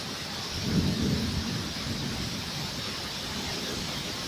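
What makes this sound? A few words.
thunderstorm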